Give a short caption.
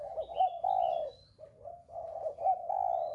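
Spotted doves cooing, one coo phrase after another with hardly a break, with faint high chirps from small birds above them.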